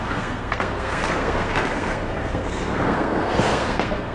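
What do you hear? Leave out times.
Ice hockey play around the net: skates scraping and carving the ice over a steady arena rumble.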